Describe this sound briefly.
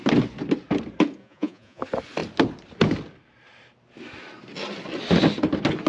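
Repeated knocks and thumps of gear being shifted in a pickup bed as a plastic Igloo cooler is pulled out and set on the tailgate.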